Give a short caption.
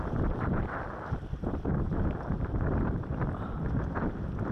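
Wind buffeting the microphone in gusts, rising and falling.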